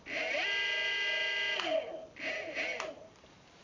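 Golden Motor BLT-650 brushless hub motor spinning up with no load on a 57-volt (15S) pack. It gives a rising electric whine that settles into a steady whine of many tones, cuts off suddenly, then comes back in a shorter, wavering burst.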